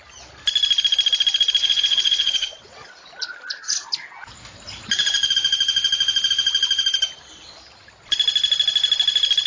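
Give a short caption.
Small songbird's call played over and over.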